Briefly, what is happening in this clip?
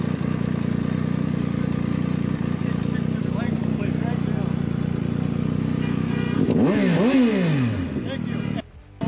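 Motorcycle engine idling steadily in traffic.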